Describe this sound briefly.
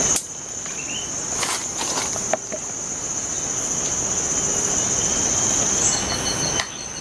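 Insects droning with a steady, high-pitched buzz over a background hiss, with a few faint clicks.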